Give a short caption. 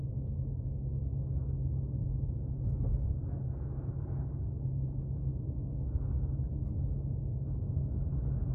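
Subaru Impreza driving on a snow-covered road, heard from inside the car: tyres rumbling and crunching over packed snow.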